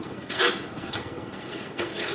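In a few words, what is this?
metal tools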